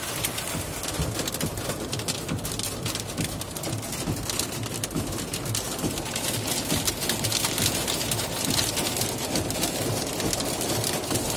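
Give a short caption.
Hail and heavy rain pelting the van, heard from inside the cab: a dense, steady clatter of countless small impacts over the hiss of the downpour.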